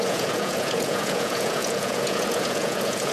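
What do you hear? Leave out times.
Steady rain falling on a window and its ledge: an even hiss with many individual drops ticking sharply through it.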